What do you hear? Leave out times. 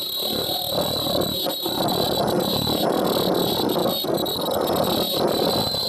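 Tie-on medical mask welding machine running: a steady, dense mechanical clatter from its feeder and conveyor, with a thin high whine held throughout.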